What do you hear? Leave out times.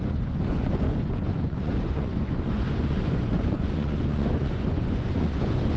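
Steady low rumble and hiss of a car driving on wet streets in the rain.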